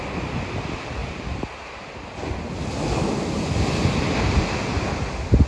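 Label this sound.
ocean waves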